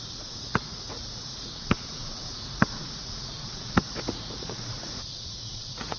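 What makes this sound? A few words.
basketball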